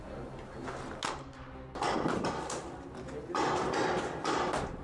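A single sharp paintball marker shot about a second in, then scuffling and rustling on a gritty concrete floor, broken by a few more sharp snaps.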